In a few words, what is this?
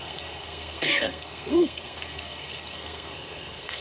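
cough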